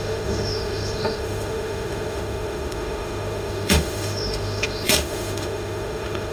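Two sharp clicks about a second apart, the second louder, as a Japanese pull saw and a magnetic dovetail guide are set against an oak board before sawing. A faint steady hum runs underneath.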